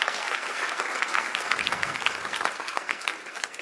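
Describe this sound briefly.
A large audience applauding steadily for nearly half a minute.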